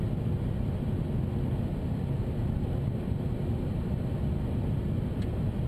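Steady flight-deck noise of an airliner on approach: airflow over the nose and engine noise, heard from inside the cockpit, heaviest in the low range and unchanging.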